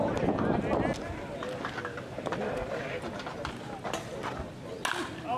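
Spectators' voices and chatter, then a single sharp crack of a bat hitting a baseball about four and a half seconds in, followed at once by louder shouting from the crowd.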